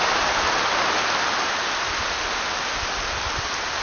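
Heavy monsoon rain falling steadily, with water pouring off the edge of a roof.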